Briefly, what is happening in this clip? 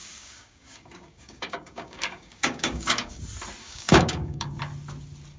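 Steel pickup tailgate and its support chains clinking and rattling as they are handled.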